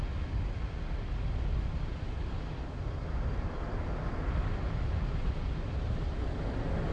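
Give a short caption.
Steady low rumble of a car driving slowly: road and engine noise, with wind buffeting the microphone through an open side window.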